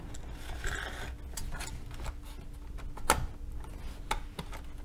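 Clicks and taps of an IBM Travelstar hard drive's metal caddy being slid back into the drive bay of a Dell Inspiron 8000 laptop, and of the plastic housing being pressed, with a short scrape about half a second in and a sharper click about three seconds in.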